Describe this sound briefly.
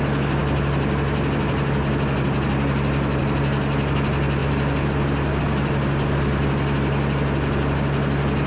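Engine powering a Frick sawmill, running at a steady speed.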